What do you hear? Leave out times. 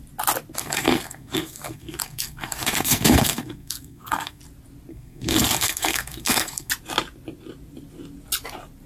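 A person biting and chewing crunchy food, with faint scattered chewing clicks throughout.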